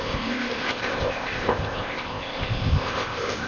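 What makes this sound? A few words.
electric motor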